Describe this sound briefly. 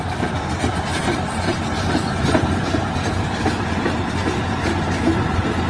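Caterpillar crawler bulldozer working: its diesel engine runs under load and its steel tracks clank and rattle as the blade pushes concrete rubble and dirt. The sound grows louder as the machine comes closer.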